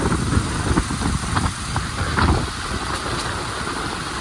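Wind buffeting the microphone of a moving motorcycle, a gusty low rumble that eases a little after the middle.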